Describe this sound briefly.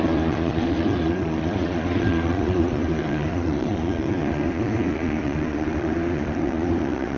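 Aircraft engine drone overhead: a steady, unbroken hum.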